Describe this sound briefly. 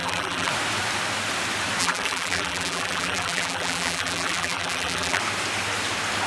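Steady rush of running, splashing water, with a couple of faint clicks.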